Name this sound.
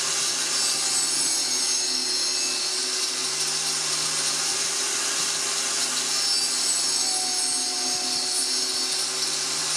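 angle grinder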